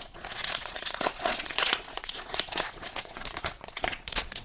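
Shiny plastic wrapper of a hockey card pack crinkling as it is torn open and handled, a dense run of irregular crackles.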